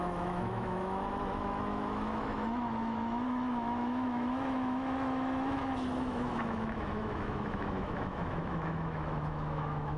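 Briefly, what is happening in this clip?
Audi TT race car's engine heard from inside the cockpit under racing load, its pitch climbing, holding and dropping several times as the car accelerates and lifts off. A thin high whine rises and falls along with the engine.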